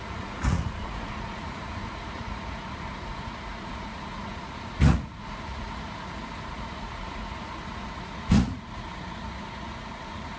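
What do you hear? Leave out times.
Parked coach's diesel engine idling steadily at a stop, a constant drone with a faint high whine.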